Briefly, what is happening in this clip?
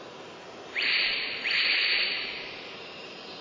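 A bird calling.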